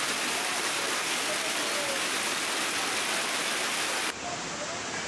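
Steady hiss of heavy rain, with faint voices underneath. About four seconds in, the sound drops suddenly to a quieter, duller hiss.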